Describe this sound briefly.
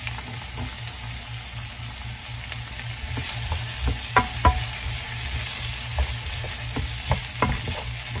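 Diced onion, garlic and bell pepper sizzling in olive oil in a frying pan, stirred with a wooden spoon that clicks against the pan now and then.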